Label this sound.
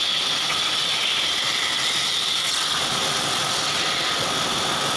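plasma cutter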